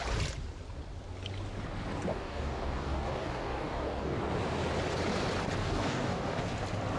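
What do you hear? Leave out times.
Small waves washing over a pebble shore and swirling around an inflatable dinghy as it is pushed through the shallows, with wind rumbling on the microphone.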